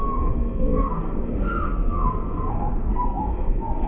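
A bird singing: a string of clear whistled notes that slide up and down around one pitch, about eight of them, over a steady low rumble.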